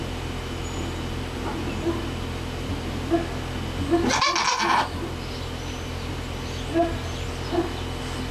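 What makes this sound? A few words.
goat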